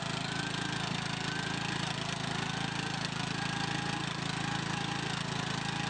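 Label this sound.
lawn mower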